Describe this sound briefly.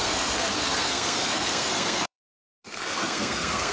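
Hossawa Falls, a tall waterfall, pouring into its plunge pool: a steady rush of falling water.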